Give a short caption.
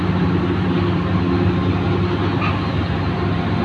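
Ship's engines running with a steady low drone and a constant hiss over it.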